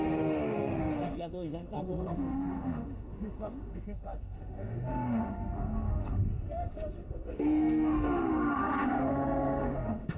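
Nelore-type cattle mooing: several long, drawn-out moos, the loudest right at the start and another long one about eight seconds in, with quieter moos between.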